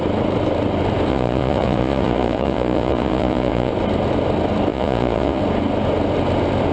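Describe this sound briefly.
Guimbal Cabri G2 helicopter's Lycoming O-360 four-cylinder piston engine and rotors running steadily on the ground, heard from inside the cockpit: a constant low drone that does not change in pitch.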